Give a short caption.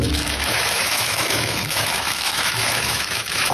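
A clear plastic bag crinkling as it is handled and tipped out, with jewellery (beads, bangles and metal pieces) sliding and clinking as it spills onto the mat.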